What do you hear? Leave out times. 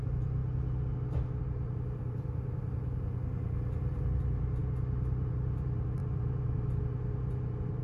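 Dennis Trident double-decker bus driving, heard from the upper deck.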